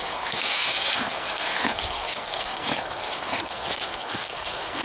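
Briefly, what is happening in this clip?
A horse grazing close by, tearing and chewing grass and leaves in a steady run of crisp crunches, over a high hiss.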